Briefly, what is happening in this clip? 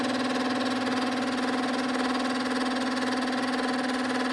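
Benchtop micro mill running and cutting a dovetail with a dovetail cutter, giving a steady whine with several overtones.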